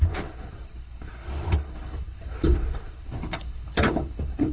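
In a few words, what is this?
angle grinder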